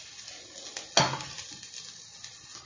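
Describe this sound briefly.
Oil sizzling faintly with fine crackles as mung dal flour and colocasia leaf rolls shallow-fry in a lightly oiled hot pan.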